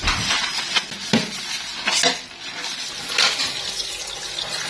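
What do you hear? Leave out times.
Ceramic dishes and cutlery clinking and clattering in a sink as dishes are washed by hand and set in a rack.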